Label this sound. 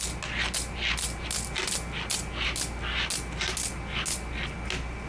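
coins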